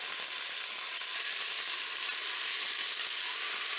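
Beef meatballs sizzling loudly and steadily in hot oil in a Cookeo multicooker bowl as they brown, with a few faint knocks of a wooden spatula turning them.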